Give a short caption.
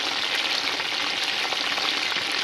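Battered chicken wings (chicken lollipops) deep-frying in hot oil in a wide aluminium pan, sizzling steadily.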